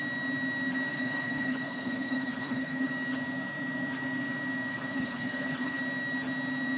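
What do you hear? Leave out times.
LulzBot Mini 3D printer running mid-print: a steady hum under the whine of its stepper motors as the print head and bed move through a layer.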